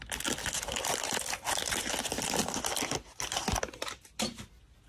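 Clear plastic wrapper of a Panini Prizm cello pack crinkling as the pack is opened and the cards are tipped out. It crackles rapidly for about three seconds, then gives a few light ticks and stops.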